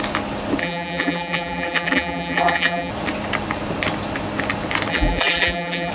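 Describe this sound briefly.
Scattered light clicks and taps of hand work with a screwdriver and small machine screws on a plastic headset.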